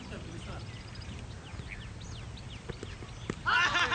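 Open-air quiet with faint scattered chirps, then near the end a sudden loud burst of high, wavering calls, with a few sharp clicks around it.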